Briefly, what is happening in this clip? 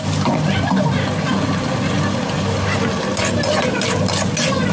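Metal spatula stirring and scraping spiced potato pieces frying in a metal kadhai, over a light sizzle.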